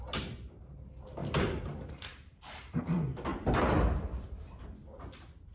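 Footsteps and knocks on a workshop floor, then a door being opened about three and a half seconds in, the loudest sound.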